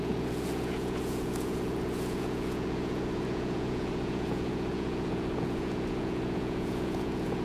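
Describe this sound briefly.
SDMO standby generator engine running at a steady speed, a loud even low hum.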